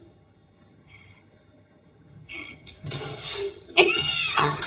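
Air rushing out of a toy balloon in a loud hiss, starting about three seconds in, as the jet knocks a plastic cup off the table. About a second later a voice gives a high, gasping exclamation.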